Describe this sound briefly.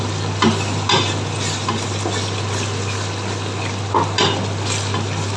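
Masala with freshly added ginger-garlic paste frying in oil in a pressure cooker pot, sizzling steadily as a wooden spatula stirs it, with scattered knocks and scrapes of the spatula against the pot.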